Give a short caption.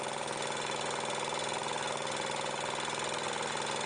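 Briggs & Stratton 5S single-cylinder engine on a 1953 Craftsman power reel mower running steadily.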